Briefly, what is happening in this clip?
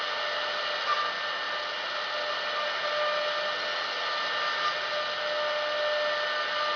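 CNC router spindle running at speed with a steady high whine, its small ball-nose bit carving a wooden block that turns in a rotary-axis chuck.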